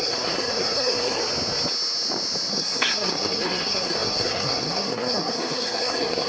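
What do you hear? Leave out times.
Truck-mounted borewell drilling rig running steadily as it drills, its drill rod turning in the hole, with a few sharp knocks along the way.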